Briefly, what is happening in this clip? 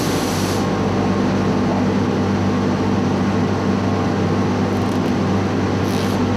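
Steady mechanical hum of workshop machinery or ventilation running.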